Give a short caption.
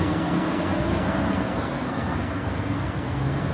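Heavy diesel engine of a large wheel loader running as the machine drives and turns, its note rising and falling a little.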